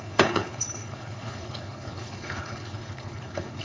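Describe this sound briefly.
A wooden spatula stirs thick chilli paste cooking in a stainless steel pot: faint wet stirring with a few scattered light knocks against the pot, over a low steady hum.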